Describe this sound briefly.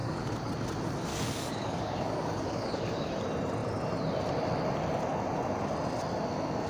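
Cat purring steadily, close to the microphone: a continuous rumble with fine rapid pulsing.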